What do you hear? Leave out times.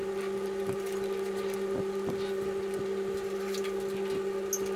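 A steady low hum at two pitches, with a few faint, scattered clicks.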